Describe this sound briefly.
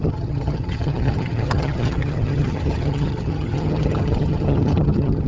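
Strong wind buffeting the microphone of a mountain bike descending a rocky dirt trail, with the tyres rolling over loose dirt and stones and the bike knocking and rattling over bumps.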